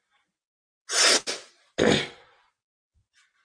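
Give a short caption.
A person coughing and sniffing.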